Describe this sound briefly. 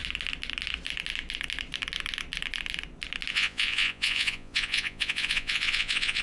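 Fast typing on the numpad of an Extreme75 mechanical keyboard with KTT Strawberry switches and GMK keycaps: quick runs of keystroke clacks with a couple of brief pauses. It sounds like a PE foam board.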